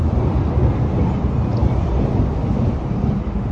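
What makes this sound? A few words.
vehicle engine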